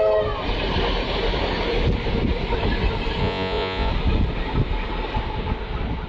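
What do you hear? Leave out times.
Train passing along the line over the bridge, its wheels clattering and rumbling loudly.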